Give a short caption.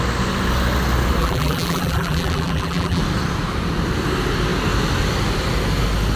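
Busy road traffic: motorcycles and a coach bus driving past, with steady engine and tyre noise.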